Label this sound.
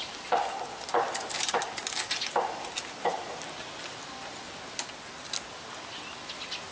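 parrot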